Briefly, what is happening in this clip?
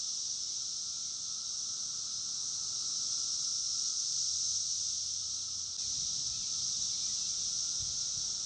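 Dense chorus of cicadas in the treetops: a continuous high-pitched buzzing drone with a fainter, lower steady whine beneath it, holding at an even level throughout.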